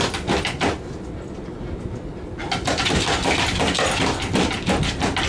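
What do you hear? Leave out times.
A small dog scratching frantically with its front claws at the bottom of cabinet doors, in two quick flurries of rapid scraping with a pause between.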